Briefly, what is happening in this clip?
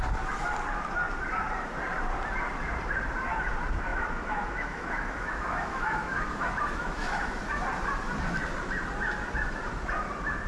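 A pack of hunting hounds baying in the distance, a dense continuous chorus of overlapping short cries, the dogs giving voice on a wild boar's trail. A dull close thump.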